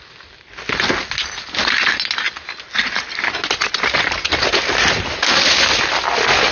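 A hiker's footsteps crunching and crackling on the trail: a dense, irregular run of small cracks and clicks that starts about half a second in.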